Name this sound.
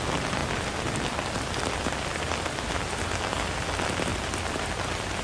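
rain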